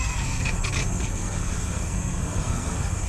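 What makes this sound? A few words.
animal call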